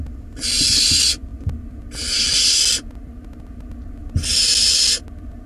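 Barn owl nestlings giving three harsh, breathy hisses, each just under a second long and about two seconds apart: the snoring-type begging call that chicks make when food is in the nest.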